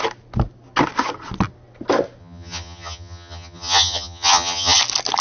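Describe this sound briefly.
Foil hockey card packs from an SP Authentic box being handled and torn open. The wrappers crinkle and tear in two longer stretches, amid many short taps and clicks of cardboard and card stacks.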